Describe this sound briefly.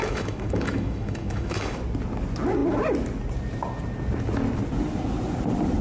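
Stainless-steel pot and utensils clinking and clattering.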